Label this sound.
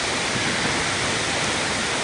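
waterfall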